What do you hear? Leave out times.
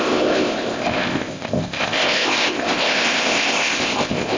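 Wind buffeting a phone's microphone and a snowboard sliding and scraping over snow during a run downhill.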